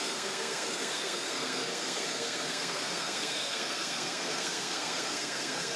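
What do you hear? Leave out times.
Walk-behind drum floor sander running steadily under load, grinding the old finish off a hardwood floor down to bare wood.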